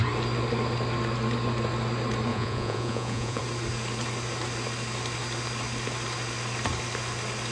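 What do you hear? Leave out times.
Electric stand mixer running steadily, its flat beater turning waffle batter in a stainless-steel bowl.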